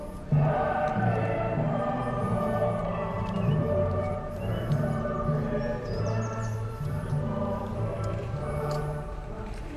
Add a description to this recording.
Small soundwalk recording, can hear bikes, people talking and a mobile masse being transmitted outsite with Mozarts requiem as soundtrack. Recorded in bagpack situation (AB stereo config) with a pair of 172 primo capsules into a SD mixpre6.